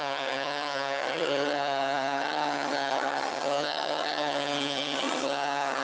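A man's voice chanting into a microphone in long, slowly changing held notes, in the manner of a religious recitation.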